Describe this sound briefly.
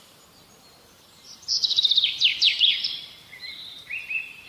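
A songbird singing.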